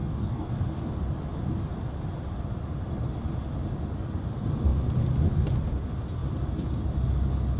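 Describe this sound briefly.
Engine and road noise heard from inside a bus cruising on a highway.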